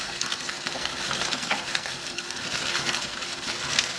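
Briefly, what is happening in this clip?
Alfran continuous mortar mixer running, its motor and right-angle gearbox turning the mixing shaft as a dry 75/25 concrete-sand and Portland-cement mix is fed through the chamber with foam and water injected, giving a dense gritty rattle of many small clicks.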